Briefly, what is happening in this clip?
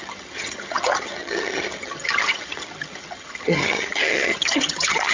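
Water sloshing and splashing around a swimmer in a cave pool.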